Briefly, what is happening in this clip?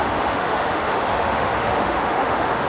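Steady rumble and hiss of distant road traffic, running on without a break.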